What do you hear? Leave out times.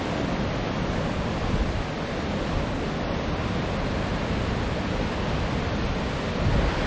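Steady rushing of a large waterfall's falling water, with wind buffeting the microphone.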